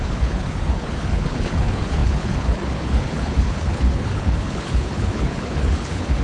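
Sea surf washing against a rocky shore, under a gusty low rumble of wind on the microphone.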